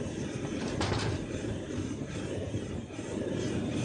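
Handheld gas torch flame blowing into a metal bucket with flames burning inside it, a steady low rushing noise, while the old brake-shoe lining is burned off. A brief louder hiss about a second in.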